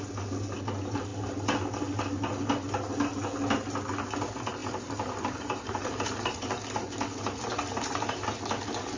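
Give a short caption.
Motor-driven meat grinder running steadily with a low hum. Its auger crushes and grinds coated ice cream bars, with a dense crackle of small clicks as the coating breaks.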